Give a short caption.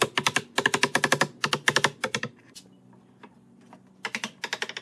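Woodworking tools at work.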